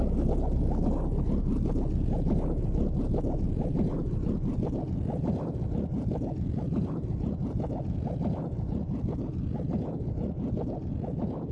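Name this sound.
rumble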